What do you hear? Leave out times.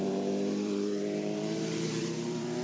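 A vehicle engine revving hard and held at high revs.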